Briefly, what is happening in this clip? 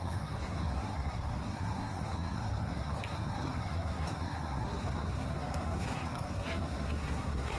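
A steady low outdoor rumble.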